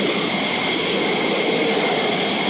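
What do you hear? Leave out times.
F-15E Strike Eagle jet engines running at ground idle: a loud, steady high-pitched whine over a rushing noise.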